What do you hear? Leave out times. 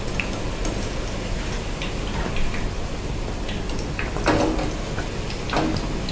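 Metal slotted ladle (jhara) clicking and tapping against the kadhai as fried boondi is lifted out of hot ghee: scattered light, irregular clicks, a few with a short metallic ring, over a faint steady hiss.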